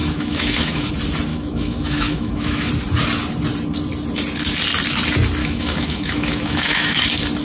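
Papery garlic skins crinkling and tearing as whole garlic bulbs are broken apart into cloves by hand, in irregular rustles.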